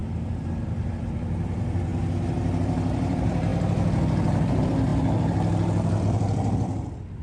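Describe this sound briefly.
Classic cars and hot rods rolling past one after another at low speed, engines running at a low idle-like pace.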